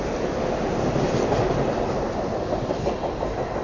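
SEPTA Regional Rail electric train running along the station platform: a steady train noise with faint clicks from the wheels, loudest about one and a half seconds in and easing a little near the end.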